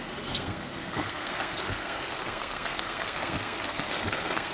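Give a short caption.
Heavy rain pelting a car's roof and windshield, heard from inside the car: a steady hiss with many separate drops tapping.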